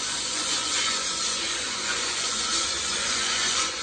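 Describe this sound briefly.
Ryobi table saw running and ripping through a plywood board.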